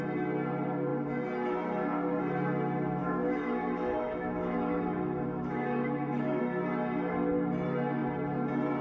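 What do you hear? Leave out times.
Full peal of church bells: all the bells ringing together, their strikes overlapping in a continuous, dense ringing.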